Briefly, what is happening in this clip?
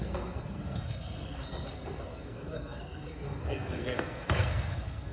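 Youth basketball game in a gym hall.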